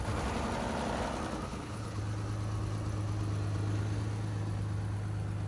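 Dodge Charger's 3.6 Pentastar V6 running with the hood open, busier for the first two seconds and then settling into a steady idle. It runs without a lifter tick, though the engine is worn out: it once ticked from failed lifters that were never replaced, it goes into limp mode from low oil pressure, and it has a slight shudder.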